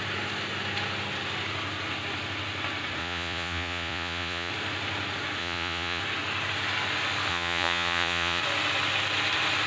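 Vegetables sizzling as they fry in a pan, a steady hiss that grows a little louder near the end, over a steady low machine hum.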